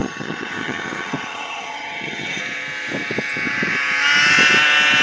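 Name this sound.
snowmobile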